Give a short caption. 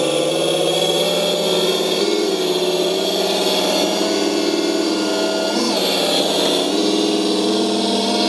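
Simulated truck engine sound from an RC sound-system speaker in a Tamiya Unimog 425 model truck, running steadily at idle.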